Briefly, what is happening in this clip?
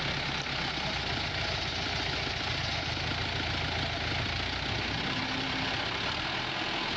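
FIAT 640 tractor's diesel engine running steadily with a knocking rattle while the tractor is stuck in mud.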